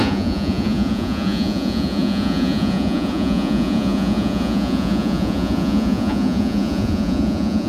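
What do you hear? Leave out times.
JCB backhoe loader's diesel engine running steadily while it loads a tractor trolley.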